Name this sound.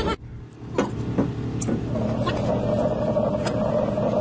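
engine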